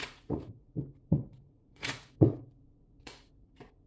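A tarot deck being handled and shuffled: a string of short papery swishes and soft taps of the cards, about eight in all, the loudest tap about two and a half seconds in.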